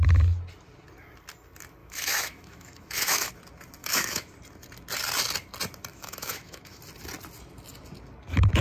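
A phone being set down with a knock, then hook-and-loop fasteners on a plate carrier being ripped open in about six short tears, as the carrier is opened to take out its plates. A heavy thump comes near the end.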